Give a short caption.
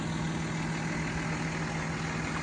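Cummins 6.7-litre turbo diesel of a 2011 Ford F750 idling steadily.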